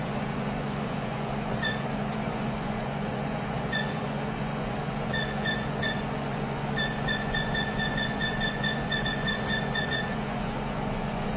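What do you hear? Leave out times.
Touchscreen key beeps from an 808 nm diode laser hair-removal machine as its settings are tapped: short high beeps, single or paired.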